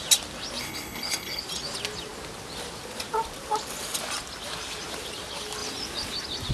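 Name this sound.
birds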